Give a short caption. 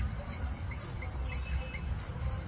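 Insects chirping in a fast, steady, pulsing high trill, over a continuous low rumble.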